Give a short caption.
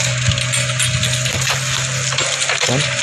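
Irregular cracking and snapping of dry sugarcane stalks over the steady low hum of a mini excavator's diesel engine running.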